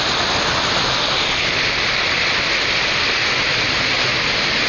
羅馬公路, 長興里 Fuxing Dist., Taoyuan City - stream
stream, Cicada, traffic sound, birds sound, The plane flew through
14 August, 16:05